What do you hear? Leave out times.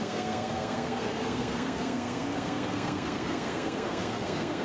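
Keikyu electric trains at station platforms.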